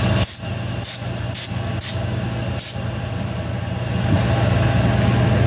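Aerosol brake cleaner sprayed in about five short hissing blasts in the first three seconds, cleaning oil and chips off a thread tap, over a steady low shop hum.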